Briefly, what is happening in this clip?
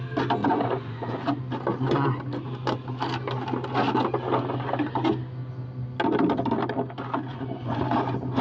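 A large thin-walled plastic bottle crinkling, crackling and knocking against a concrete tabletop as it is gripped and turned, in irregular bursts with sharp clicks.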